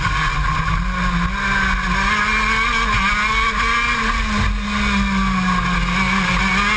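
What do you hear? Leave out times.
KZ2 shifter kart's 125 cc two-stroke engine at racing speed, its pitch climbing and falling back again and again as the kart accelerates down straights and slows for corners.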